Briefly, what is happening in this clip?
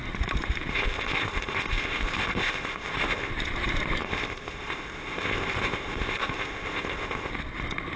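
Mountain bike ridden fast over a dirt jump trail, heard from a camera on the bike or rider: a steady rush of wind on the microphone and tyre noise on dirt, with constant rattles and knocks from the bike and several harder thuds as it lands off jumps and bumps.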